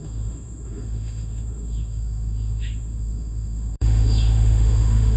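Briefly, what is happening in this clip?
Forest ambience in several cuts: a steady high insect drone with scattered clicks.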